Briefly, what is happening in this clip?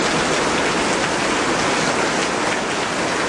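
Heavy rain pouring down onto stone pavers, gravel and garden plants.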